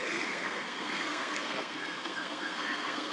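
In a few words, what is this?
ambient noise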